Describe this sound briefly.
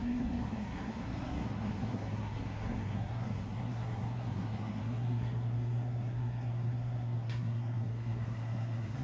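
Semi truck driving: a steady low engine drone over road noise.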